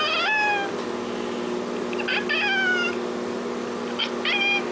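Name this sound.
cat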